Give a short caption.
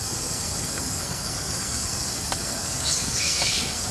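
Steady high-pitched insect chorus.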